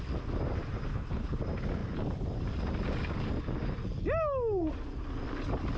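Wind buffeting the camera and mountain bike tyres rolling over a gravel trail during a fast descent. About four seconds in, a rider gives one short whoop that falls in pitch.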